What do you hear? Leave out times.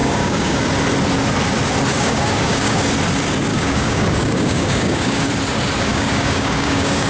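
Double-stack intermodal freight train's well cars rolling past close by: a loud, steady rumble of steel wheels on rail, with a low tone that comes and goes.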